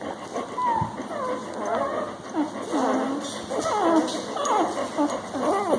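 A litter of newborn puppies squeaking and whimpering while they nurse, many short thin cries overlapping, getting busier and louder about halfway through.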